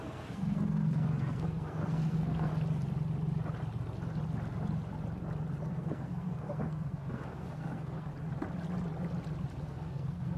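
Small motorboat's outboard engine running at low speed, a steady low hum that swells briefly about half a second in, with wind on the microphone.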